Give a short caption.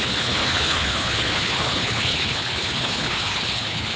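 Steady hiss of rain and tyres on wet city streets, swelling several times as vehicles pass.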